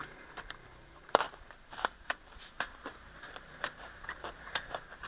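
A person eating from a rice bowl with chopsticks: quiet chewing with scattered small clicks, about one or two a second, of chopsticks against the ceramic bowl.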